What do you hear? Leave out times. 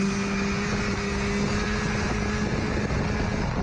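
A Yamaha Phazer snowmobile's two-stroke twin engine runs at speed in a go-kart.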